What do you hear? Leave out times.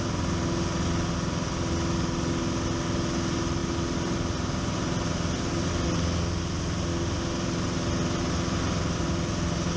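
Single-engine light aircraft's piston engine and propeller running steadily in cruise flight, heard from inside the cabin: a constant, even drone with no change in pitch.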